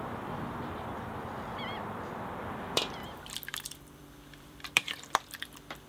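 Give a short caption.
Steady rushing waterside noise of water and wind, with a bird chirping in short rising-and-falling calls a few times.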